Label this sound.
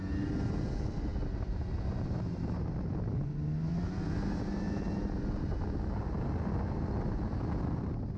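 snowmobile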